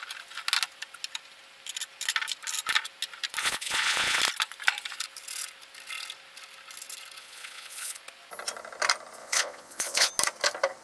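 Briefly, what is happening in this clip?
Steel parts, bolts and nuts being handled and set down on a workbench: irregular metallic clinks, rattles and scrapes.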